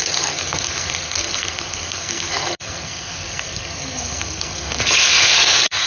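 Chopped onion and garlic sizzling in hot oil in an iron kadai, with a spatula scraping and stirring through it. Near the end the sizzling gets much louder for about a second.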